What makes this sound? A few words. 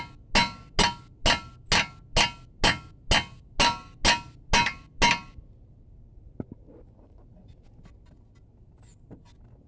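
hammer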